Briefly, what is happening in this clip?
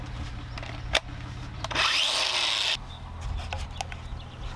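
Angle grinder with a sanding disc running against an ash slab, its whine wavering as the load changes.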